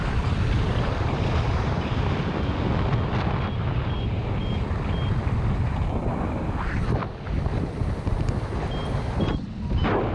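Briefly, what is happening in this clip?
Strong wind buffeting the camera microphone of a paraglider in flight.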